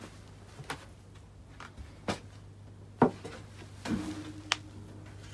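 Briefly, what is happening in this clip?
Several light, sharp clicks and knocks.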